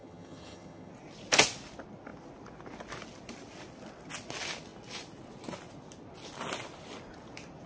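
Tent poles being handled while a small dome tent is pitched: one sharp click about one and a half seconds in, then lighter clicks, taps and rustles of tent fabric and dry leaves underfoot.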